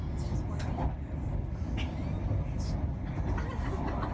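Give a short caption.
Running noise heard inside a passenger train travelling at speed.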